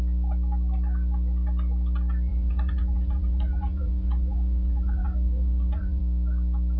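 Computer keyboard typing in quick irregular clicks, including presses of the Enter key, over a steady low electrical hum.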